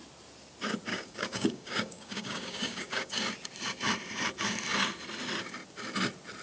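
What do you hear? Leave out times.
Hard pieces of a black Richlite phone stand clicking, rubbing and scraping against a wooden tabletop as they are handled and set down, in clusters of quick clacks.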